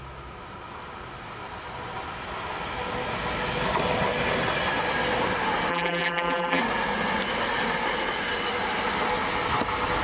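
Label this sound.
commuter train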